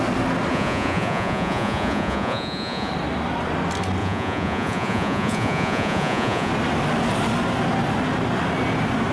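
Busy street traffic: a steady noise of passing vehicles, with a brief high-pitched squeal near three seconds in.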